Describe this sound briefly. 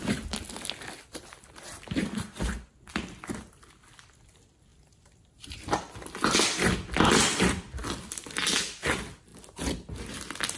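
Hands squeezing, pressing and folding a large mass of thick slime, giving wet crackling and squelching pops in four bouts with short pauses between.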